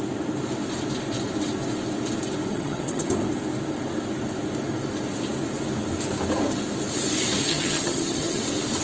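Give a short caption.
Chicken and meat pieces sizzling as they fry in a hot nonstick wok over a gas burner, with a spatula stirring and scraping them now and then.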